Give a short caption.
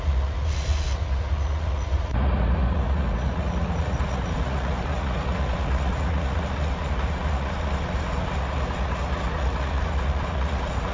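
Heavy diesel engines of a freight locomotive and rerailing machines running steadily.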